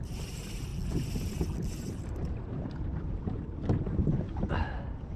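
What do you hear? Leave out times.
Spinning reel whirring as line is wound in against a hooked fish on a bent rod, in two spells.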